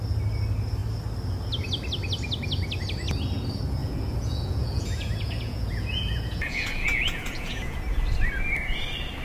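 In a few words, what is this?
thunderstorm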